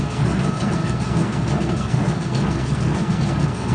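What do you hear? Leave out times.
Kubota M8540 tractor's diesel engine running steadily while pulling a square baler and bale accumulator through the hay, with continuous clattering and knocking from the working machinery.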